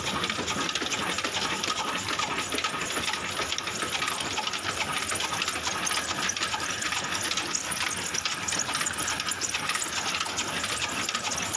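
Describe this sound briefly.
Belt-driven line shaft and pulleys powered by an old single-cylinder stationary diesel engine, running steadily: a dense, rapid mechanical clatter with a steady high whine.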